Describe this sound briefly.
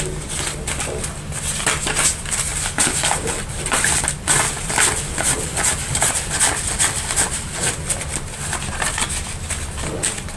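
Rupiah banknotes rustling and crackling as they are counted by hand, peeled off a wad one by one and laid on a pile: a steady run of small crisp paper clicks.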